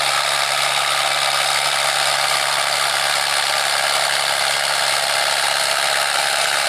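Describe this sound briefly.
Mahindra Arjun Novo 605 DI-i tractor's four-cylinder diesel engine running under load while driving a rear-mounted rotary tiller through paddy stubble, with the tiller's mechanical clatter over the engine.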